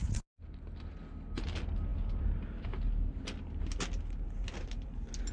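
Scattered crunches and clicks of someone walking on gravel, over a low wind rumble on the microphone. Just under half a second in there is a brief dropout to complete silence.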